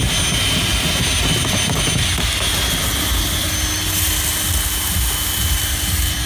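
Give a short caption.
Power drill spinning a dryer-vent cleaning brush on flexible extension rods inside the vent duct to clear out lint.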